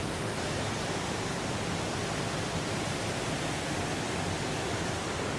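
Waterfall pouring into its plunge pool: a steady, loud rush of falling water.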